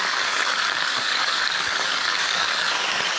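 Seal ribs and meat frying in hot vegetable oil in a pan: a steady sizzle.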